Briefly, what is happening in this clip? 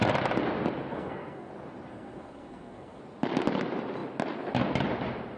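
Fireworks display.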